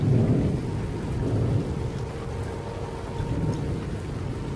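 Rolling thunder rumbling low, swelling shortly after the start and again around one and a half seconds in, easing off, then growing louder near the end.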